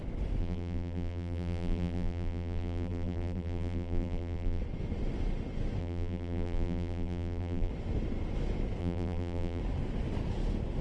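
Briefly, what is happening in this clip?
Steady wind buffeting on a helmet-mounted camera microphone while riding a motor scooter, with the engine's faint hum underneath.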